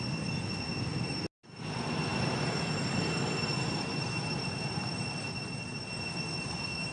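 Steady, high-pitched insect drone over a constant hiss of forest ambience. It cuts out for a moment about one and a half seconds in.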